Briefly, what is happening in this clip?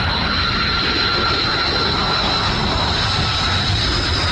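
Jet airliner engines running.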